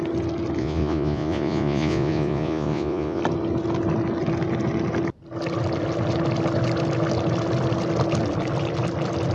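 Chicken curry simmering in a steel pot on an induction cooktop: a steady bubbling hiss of the gravy, with a steady low hum from the cooktop underneath.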